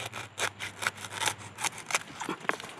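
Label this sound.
machete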